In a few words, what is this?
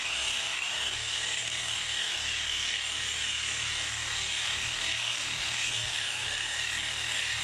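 jigsaw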